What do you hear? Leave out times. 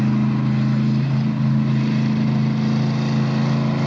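V8 engine of the McLean monowheel, an eight-cylinder Buick, running steadily.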